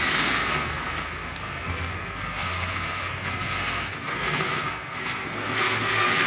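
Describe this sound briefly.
Container tractor-trailer's diesel engine running under slow manoeuvring, with short bursts of hiss at intervals.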